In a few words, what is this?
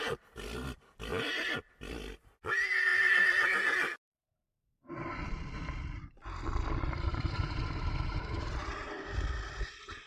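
horse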